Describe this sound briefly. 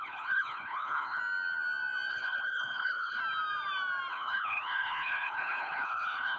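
Sirens of many police cars and other emergency vehicles sounding at once, slow wails overlapping with fast yelps.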